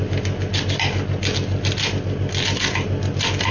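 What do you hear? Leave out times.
Knife shredding white cabbage finely on a wooden cutting board.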